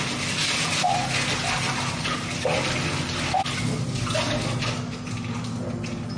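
Water running from a kitchen tap, with a few short clinks, easing off near the end.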